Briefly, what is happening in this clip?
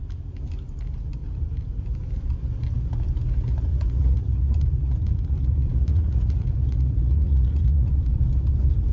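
A car driving on a dirt road, heard from inside the cabin.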